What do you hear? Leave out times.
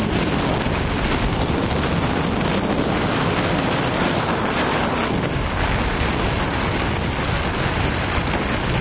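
Loud, steady wind rushing over the microphone of a camera carried by a skier going downhill, mixed with the hiss of skis sliding over packed snow.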